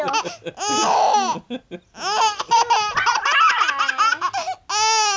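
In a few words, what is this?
baby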